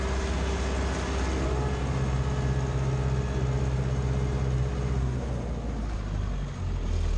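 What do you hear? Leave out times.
Ursus C-360's four-cylinder diesel engine running under load while pulling a tillage cultivator.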